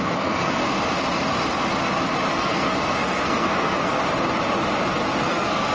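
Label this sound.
jet engine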